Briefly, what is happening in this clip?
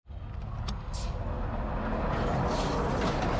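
A Sri Lanka Railways diesel train running past close by: a loud, steady rumble and rattle of wheels on the track.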